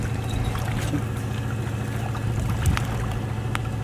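Steady low drone of a distant motorboat engine on the river, with a few faint clicks.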